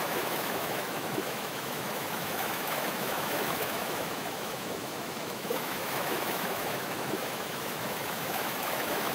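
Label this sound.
waves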